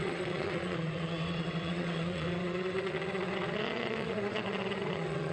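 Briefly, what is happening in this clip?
DJI Phantom quadcopter's motors and propellers whirring steadily, heard close up from the camera it carries.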